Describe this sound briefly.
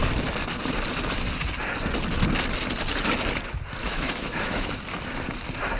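Mountain bike being ridden fast down a wet, rocky, muddy trail: tyres rolling over mud and stones and the bike's chain and frame rattling in an irregular clatter, over a constant rumble of wind on the microphone.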